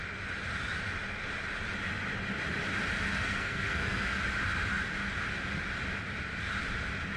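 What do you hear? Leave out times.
Telemark skis sliding and carving on groomed snow, a steady hiss mixed with wind rushing over the microphone.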